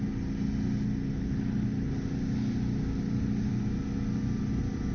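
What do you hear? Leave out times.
Carter Day fractionating aspirator running.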